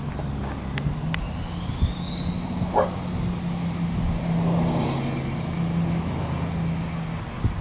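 Steady low hum of a vehicle engine with wind on the microphone. A dog barks once about two and a half seconds in, and a faint high whine rises and holds from about one and a half seconds in.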